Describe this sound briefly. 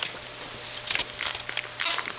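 Irregular small clicks and rustles of a Yorkshire terrier scrambling on a couch cushion and mouthing a plush hedgehog toy, with no barking or growling.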